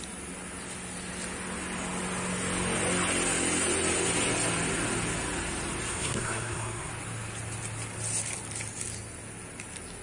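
A road vehicle passing, its noise swelling to a peak about three and a half seconds in and then fading away over a low hum. A single sharp click about five and a half seconds in.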